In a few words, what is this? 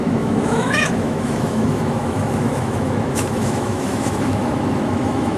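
cat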